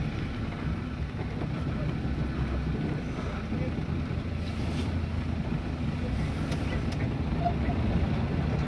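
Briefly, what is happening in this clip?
Safari jeep's engine running steadily at low revs, a low, even hum.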